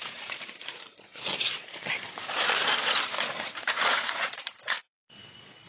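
Dry fallen leaves rustling and crackling as someone moves through forest leaf litter. The sound cuts out abruptly about four and a half seconds in, and only a faint steady background follows.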